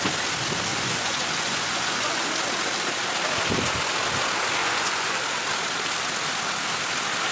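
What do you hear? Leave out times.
Severe storm: heavy rain and strong wind making a steady, loud rushing noise, with a few brief low thumps of gusts now and then.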